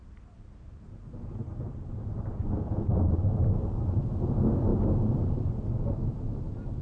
Letschin, Bahnhof - station ambience, thunderstorm
Letschin Bahnhof, main station, thunderstorm arrives, station ambience. This is a small rural station, trains commute between Eberwalde and Frankfurt/Oder every 2 hours.
(Sony PCM D50, DPA4060)
Letschin, Germany, 30 August 2015